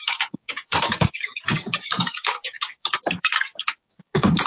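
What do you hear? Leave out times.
Typing on a computer keyboard in bursts of rapid key clicks, broken by short pauses.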